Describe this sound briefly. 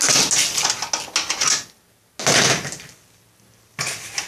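Electrical wire being cut and handled for a starter solenoid hookup: three bursts of rustling and clicking scrapes with short quiet gaps between them.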